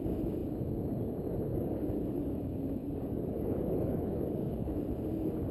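Wind buffeting the microphone of a camera mounted on a tandem paraglider in flight: a steady, loud, low rumble.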